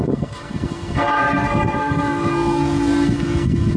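Church bells ringing from the cathedral's bell tower, with a fresh strike a little over a second in that rings on and slowly fades.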